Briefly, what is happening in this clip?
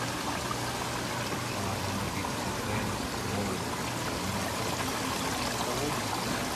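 Water pouring and splashing steadily over live mussels in a shellfish display tank, a constant rushing noise.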